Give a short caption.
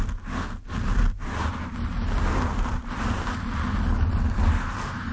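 Fingertips scratching and rubbing a foam microphone windscreen right on the mic.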